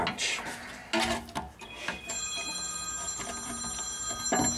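Metal clicks and knocks of a tool working the rear brake caliper piston. Then a steady ringing of several high tones for about two seconds, cut off by a knock.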